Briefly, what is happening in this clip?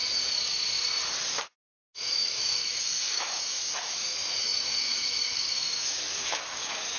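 Small RC helicopter hovering: its motor's high whine rises and dips in pitch with the throttle over the steady rush of the rotor blades.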